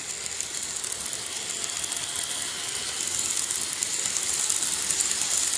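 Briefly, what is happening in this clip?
N-gauge model N700 series Shinkansen train running on its track.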